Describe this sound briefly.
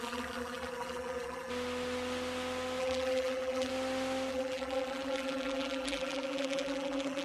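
Bedini-Cole window motor running with a steady multi-tone whine that rises slowly in pitch as it speeds up a heavy 35-to-40-pound wheel.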